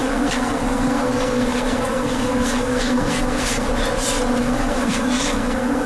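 A steady low buzzing hum, with a few short, soft breathy rustles scattered through it.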